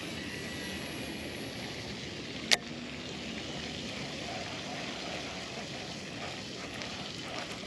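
Steady rumble of wind buffeting the microphone, with two sharp clicks from a baitcasting reel, about two and a half seconds in and again near the end.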